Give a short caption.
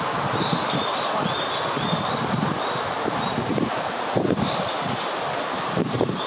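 Wind and rustling leaves in woodland with scattered high bird chirps.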